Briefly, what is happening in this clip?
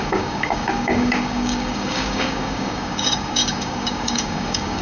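Scattered small metallic clicks and clinks, a few sharp ticks at a time, as thin wire and small metal parts clamped in a bench vise are handled, over a faint steady hum.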